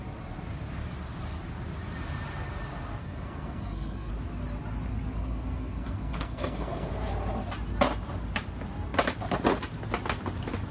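Skateboard wheels rolling over rough concrete with a steady low rumble, with a brief thin high squeal about three and a half seconds in. From about six and a half seconds in comes a run of sharp clacks and knocks.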